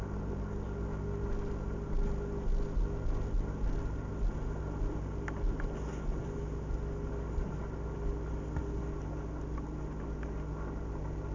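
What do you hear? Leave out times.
Steady low mechanical hum.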